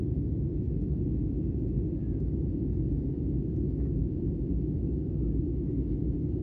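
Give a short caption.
Jet airliner cabin noise in flight: the engines and rushing airflow make a steady, even low rumble.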